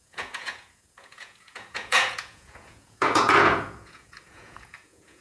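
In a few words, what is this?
pliers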